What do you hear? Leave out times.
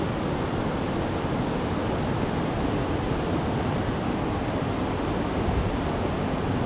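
Sea surf breaking and washing on a sandy beach, a steady unbroken rush of waves.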